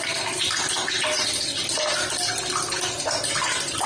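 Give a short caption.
Running water splashing and gurgling steadily, with many small bubbling plops.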